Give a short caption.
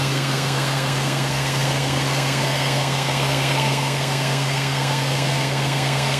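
Helicopter in steady forward flight heard from inside the cabin: a constant low hum from the rotor and engine over a broad rush of air noise.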